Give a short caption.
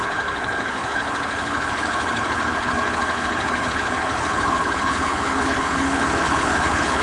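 Class 66 diesel-electric freight locomotive, with its EMD two-stroke V12, approaching and passing close by. A steady whine sits over the engine's rumble, and both grow louder as it nears.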